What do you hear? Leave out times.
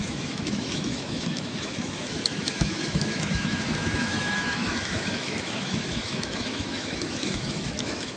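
G scale model train running along its track, heard from a camera riding on the train: a steady rumble of motor and wheels with occasional sharp clicks.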